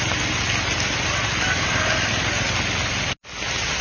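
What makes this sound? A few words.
rain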